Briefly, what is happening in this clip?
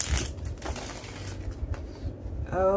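A deck of Moonology oracle cards being shuffled by hand.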